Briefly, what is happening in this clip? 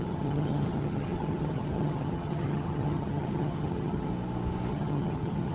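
A small motor humming steadily.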